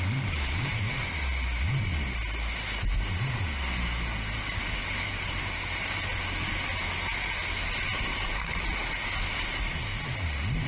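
Kawasaki rescue jet ski's engine revving up and down repeatedly, then held steady, and swinging up and down again near the end, over rushing whitewater and spray around the hull. Two short sharp knocks, about three and eight and a half seconds in.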